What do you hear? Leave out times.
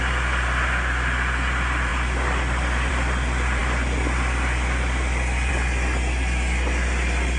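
Compact soil-vacuum excavator running with a steady drone and a thin high whine while its suction pipe draws loose soil and grit out of a hole, the soil crackling and rattling through the pipe.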